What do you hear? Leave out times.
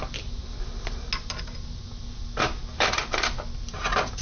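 Small metal clinks and clicks of bolts and washers being dropped into and threaded by hand through an aluminium cam-locking bar on a motorcycle cylinder head, scattered irregularly throughout, over a faint steady hum.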